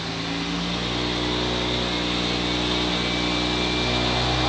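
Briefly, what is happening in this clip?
BMW B58 turbocharged inline-six, fitted with a Pulsar 6466 ball-bearing single turbo, idling steadily right after being started, with a thin high turbo whistle over the idle.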